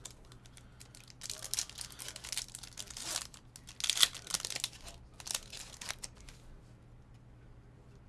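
A Topps Finest baseball card pack wrapper being torn open and crinkled by hand: a run of crackling rips over about four seconds, loudest about halfway through.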